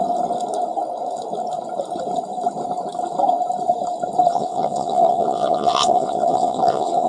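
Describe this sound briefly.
Underwater sound of scuba divers' regulator exhaust bubbles, coming in swells of bubbling over a steady hum.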